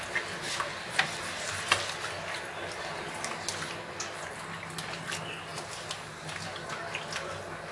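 Eggs and sugar being beaten by hand in a glazed clay bowl, worked until the sugar dissolves: faint wet sloshing with irregular light clicks.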